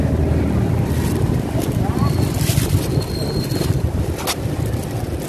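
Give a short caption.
Plastic carrier bags crinkling and rustling as they are pulled open by hand, over a steady low rumble.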